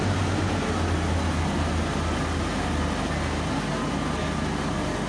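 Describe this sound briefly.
Class 144 Pacer diesel multiple unit pulling out of a platform.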